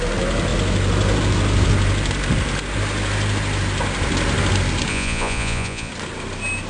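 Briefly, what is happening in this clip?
Series Land Rover engine pulling the short-wheelbase 4x4 across a grassy off-road slope, its revs stepping up and down.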